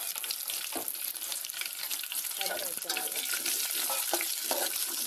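Chopped onions and green chillies sizzling in hot oil in a metal pan, stirred with a metal spoon that scrapes the pan in quick, irregular strokes as they start to sauté.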